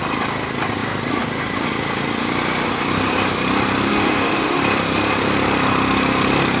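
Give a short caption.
Motorcycle engine running as it rides downhill on a rough dirt ghat road, under a steady rushing noise.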